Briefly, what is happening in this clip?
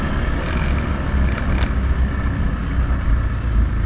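Dirt bike engine running steadily as the bike is ridden along a rutted mud track, with a heavy low rumble and no big revs.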